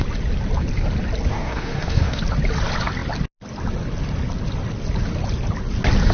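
Wind rumbling on the microphone over small waves lapping in shallow water, with a brief total gap about three seconds in where the shot changes.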